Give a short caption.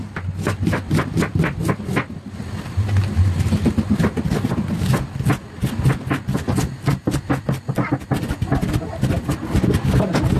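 Chef's knife chopping and dicing an onion on a wooden cutting board.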